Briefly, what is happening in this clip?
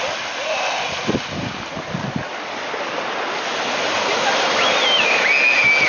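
Small waves breaking and washing up on a sandy beach.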